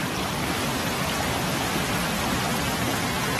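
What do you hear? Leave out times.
Water running in a Scottish Highland mountain river, a steady, unbroken flowing noise.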